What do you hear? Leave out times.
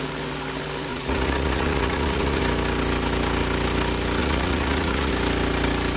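Hudson Hunter band sawmill running as its blade cuts along a log, the engine a steady drone under load.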